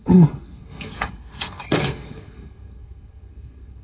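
A brief voiced sound near the start, then a quick series of sharp metallic clinks with a short ring, about a second in: a wrench slipping from the hand and clattering down into the engine.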